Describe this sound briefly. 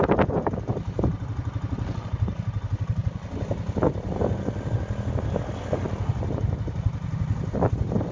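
Small quad ATV's engine running as it is ridden, with repeated throttle blips and revving surges.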